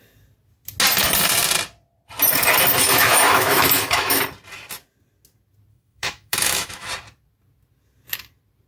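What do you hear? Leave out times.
Small metal padlock parts and tools clinking and rattling against a hard countertop in several bursts.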